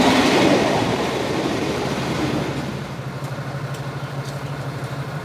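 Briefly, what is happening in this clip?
Container freight wagons rolling past close by, wheels clicking irregularly over rail joints under a steady rumble.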